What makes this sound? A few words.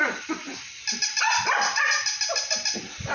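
toy dog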